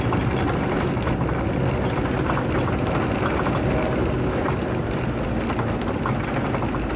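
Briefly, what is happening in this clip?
A vehicle driving over a rough dirt and gravel track: tyres crunch and crackle over loose stones above a steady low engine hum.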